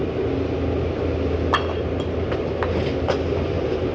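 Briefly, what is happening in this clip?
Pindad excavator running steadily in a low drone, its hydraulics working the boom and bucket, with scattered sharp clinks and knocks of stones being handled.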